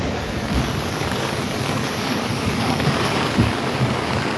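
Heavy rain and wind over a rough lake, with waves splashing against the bank: a steady rushing noise with a few brief knocks.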